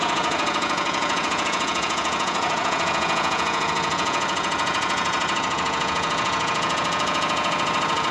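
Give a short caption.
Hydraulic hammer on a Caterpillar 420E backhoe loader breaking up street pavement.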